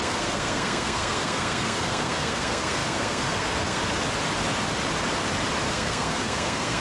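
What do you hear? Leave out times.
Steady, unbroken rush of fast-flowing water.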